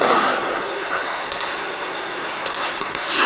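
Several faint computer mouse clicks, some in quick pairs, against near silence.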